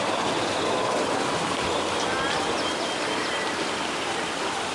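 Steady outdoor background noise with a faint murmur of distant voices, and a few short high chirps about two seconds in.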